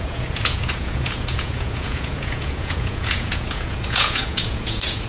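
Small clicks and taps from unscrewing and working a circuit board loose in a portable DVD player's plastic case: faint scattered ticks, then a run of sharper clicks about four seconds in, the loudest a single sharp click near the end.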